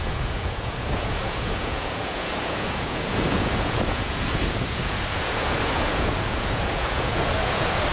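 Artificial surf wave breaking and rolling along a wave pool, a steady rush of whitewater, with wind buffeting the microphone.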